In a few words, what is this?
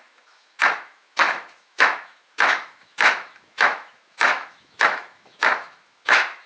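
hammer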